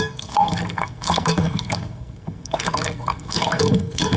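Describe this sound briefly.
Clear green slime squeezed and pressed by hands, squelching wetly with crackles and pops in repeated bursts.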